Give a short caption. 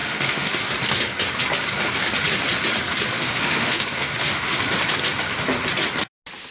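Hail falling onto bare ground: a loud, steady clatter of many small hits.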